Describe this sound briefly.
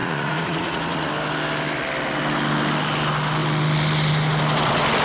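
Helicopters in flight: a steady low engine and rotor drone.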